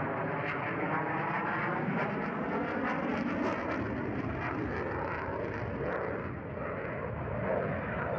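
F-16 fighter's single jet engine passing overhead: loud, steady jet noise whose tones sweep slowly up and down as the aircraft moves across the sky.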